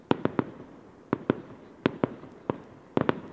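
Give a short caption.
Aerial fireworks display.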